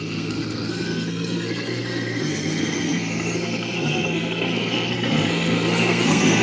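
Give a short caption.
3D-printed 1/6-scale RC M3 half-track driving: its drive motors and gearbox whine steadily, the pitch rising and falling as the throttle changes.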